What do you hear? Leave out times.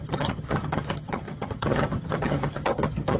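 Rain pattering on a car's roof and windshield, heard from inside the car: a dense, irregular run of drop impacts.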